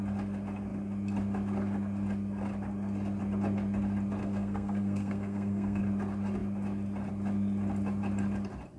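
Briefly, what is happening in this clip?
Midea front-loading washing machine's drum turning in the wash cycle.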